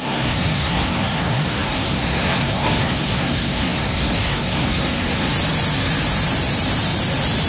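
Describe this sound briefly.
Sawmill lumber-handling machinery running: a steady, loud industrial din with a constant high hiss over it, from chain transfer decks and roller conveyors moving boards.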